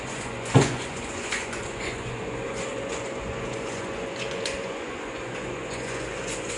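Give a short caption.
Tabletop eating noises as snack packets, plates and a glass bottle are handled.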